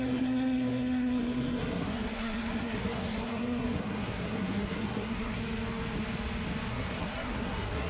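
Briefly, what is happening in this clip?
Electric motors and propellers of a small remote-control aircraft, heard from on board: a steady buzzing hum that shifts pitch a few times with the throttle, over a constant wind rumble.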